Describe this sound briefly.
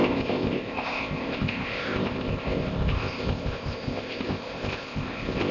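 Mountain bike rolling along a sandy dirt track: a steady rush of tyre noise and wind over the microphone, with a few knocks as the bike jolts over bumps.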